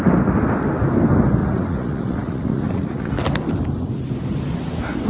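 Thunder rumbling low and continuous just after a lightning strike very close by, with heavy rain, heard through a phone's microphone. A brief sharp click about three seconds in.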